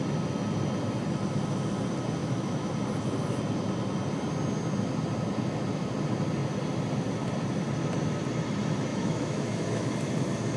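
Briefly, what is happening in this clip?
Learjet cabin noise on approach to land: the steady rush of the jet engines and airflow heard from inside the cabin, with a thin steady whine on top.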